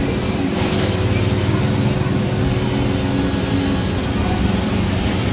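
Steady low engine hum of a vehicle running, with a few faint rustles and clicks from a USB charging cable being unwound.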